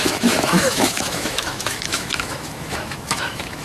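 Scuffling as a dog tussles with a long wooden stick held at the other end: scattered knocks and rustles, with footfalls on grass.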